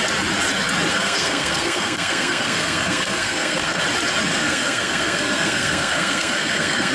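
An old brass pressure stove burning with a steady hiss under a frying pan, with duck slices sizzling and giving off scattered small pops.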